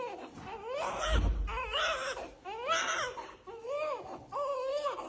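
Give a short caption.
A baby crying in short repeated wails, each rising and falling in pitch, one after another.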